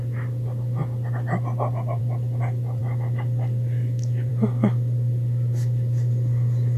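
A steady low hum, with faint voices in the background and a few soft taps.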